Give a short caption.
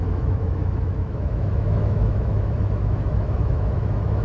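A car driving along a road.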